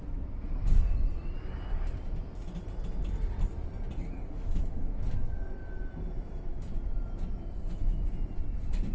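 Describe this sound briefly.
Interior ride noise of a Mercedes-Benz eCitaro battery-electric bus under way: a steady road rumble with many small rattles and creaks from the fittings.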